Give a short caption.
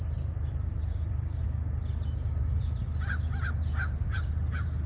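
Diesel locomotives of an approaching CPKC freight train, a low rumble that grows steadily louder as the train nears.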